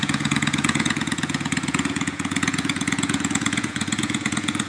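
Honda Shadow VT600's V-twin engine idling steadily through heat-wrapped bobber exhaust pipes, an even, rapid pulsing.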